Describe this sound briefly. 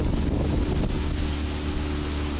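Jon boat's outboard motor running at a steady speed, a constant loud hum, with wind noise on the microphone.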